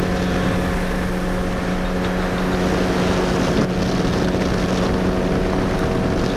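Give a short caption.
Suzuki Hayabusa's inline-four engine running at a steady cruising speed, its note holding an even pitch, with wind rushing over the microphone.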